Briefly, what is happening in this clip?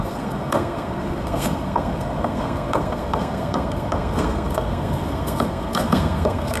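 Screwdriver working screws out of a TV's black plastic stand bracket: scattered clicks and small knocks of metal on plastic.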